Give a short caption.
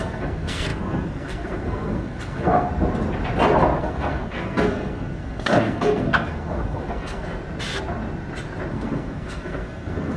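Timber-processing line running, its conveyors and machinery making a steady mechanical noise.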